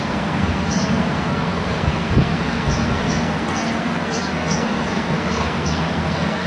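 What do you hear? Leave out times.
Sparrows chirping in quick runs of short, high chirps that come and go in several bouts, over a steady low background rumble.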